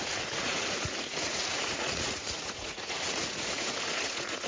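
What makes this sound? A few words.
plastic bag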